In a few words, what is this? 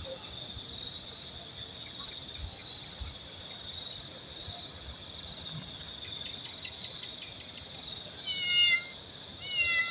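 animal squeak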